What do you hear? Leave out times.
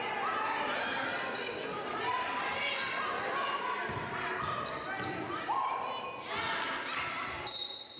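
Indoor basketball game: a basketball dribbled and bouncing on a hardwood gym floor, with players, bench and spectators calling and shouting, all echoing in the hall.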